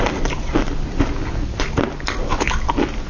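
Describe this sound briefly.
Packed shaved ice being crunched: chunks broken off by hand and bitten and chewed, a dense, irregular run of sharp crunches.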